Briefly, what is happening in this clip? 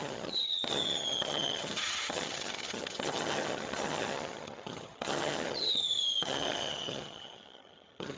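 A 0.6-inch, 100-shot fireworks cake firing a rapid, continuous string of shots and bursts.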